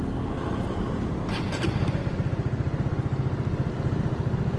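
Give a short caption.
City street traffic.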